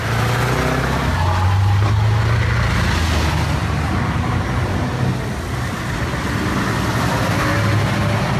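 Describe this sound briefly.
Scania lorries driving slowly past on a wet road, diesel engines running with tyre hiss.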